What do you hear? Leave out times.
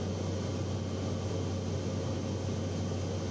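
Light single-engine aircraft's engine and propeller droning steadily, heard from inside the cockpit, with a strong low hum. The aircraft is on approach to land.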